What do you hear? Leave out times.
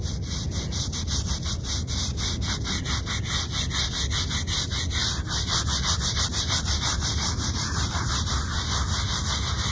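Handheld scrub brush scrubbing the face of an old stone headstone in quick, steady back-and-forth strokes, a continuous rough rubbing.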